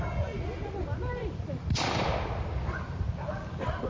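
A single gunshot about halfway through, with a short echo trailing off. This is the shot fired to mark a thrown bird for a retriever's marked retrieve.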